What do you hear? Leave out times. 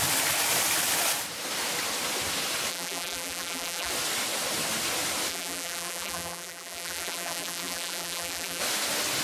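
Small waterfall running and spattering through its partly frozen ice curtain, a steady hiss of falling water.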